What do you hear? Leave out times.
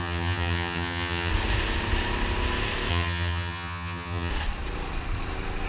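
Go-kart engine heard from the driver's seat at racing speed, its pitch rising and falling with the throttle through the corners, over a heavy low rumble.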